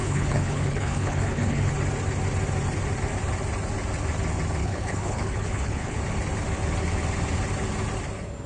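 Boat engine running steadily: a low droning hum with a loud hiss over it, which drops away near the end.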